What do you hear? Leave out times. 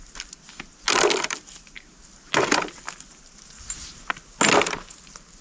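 Wood being struck or broken.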